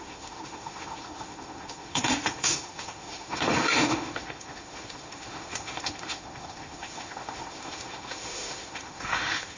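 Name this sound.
cooking pot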